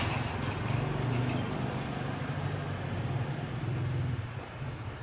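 A road vehicle's engine idling with a steady low hum, easing off slightly near the end, under a constant high-pitched insect trill.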